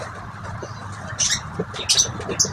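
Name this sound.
plastic sheet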